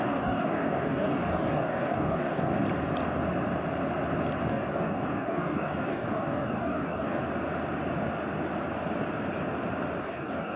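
Steady drone of passing inland cargo ships' diesel engines mixed with the rush of bow wave and propeller wash, slowly fading.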